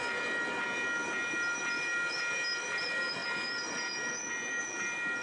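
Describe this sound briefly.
A GO Transit bilevel commuter train rolling past close by, its wheels making a steady rush on the rails. Several steady high-pitched ringing tones sound over it.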